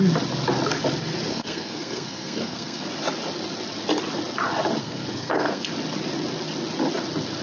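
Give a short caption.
Hotpot broth simmering with a steady hiss, while chopsticks stir in the pot and click against it a number of times.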